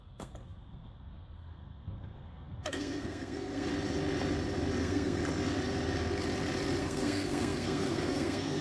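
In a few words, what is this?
grinder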